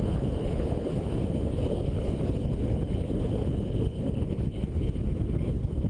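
BMW 328i driving hard through an autocross course, its engine and tyres heard under heavy wind buffeting on a hood-mounted camera's microphone. The noise eases slightly about three and a half seconds in as the car comes off the course.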